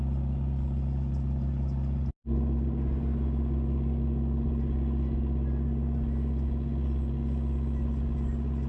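Fishing boat's engine running steadily under way, a loud even drone with a brief break nearly two and a half seconds in.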